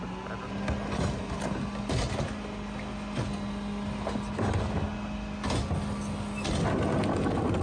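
Mack Granite rear-loader garbage truck running with its engine held at a raised, steady speed while the rear cart tipper works, with several hard knocks of the plastic cart against the tipper. Near the end, a loud, dense rush of heavy trash tumbling out of the upturned cart into the hopper.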